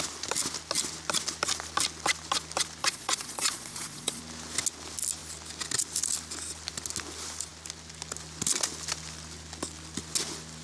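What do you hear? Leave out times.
The Sandvik steel blade of a Muela Kodiak bushcraft knife whittling a thin branch.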